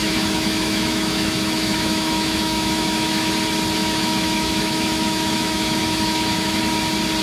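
Steady hum of running shop machinery: one constant pitched drone with its overtones under an even hiss, with no change in pitch or level.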